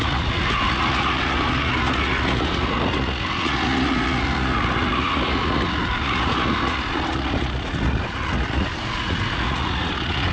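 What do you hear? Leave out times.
Dirt bike engine running at low trail speed, its pitch rising and falling as the throttle is worked.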